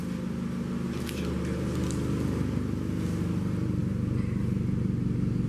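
Toyota 2AZ-FE 2.4-litre 16-valve four-cylinder engine running steadily, with a few faint clicks and scrapes.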